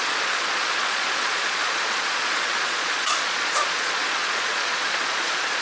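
Steady hiss of rain falling outdoors. A little over three seconds in, two sharp clicks come about half a second apart.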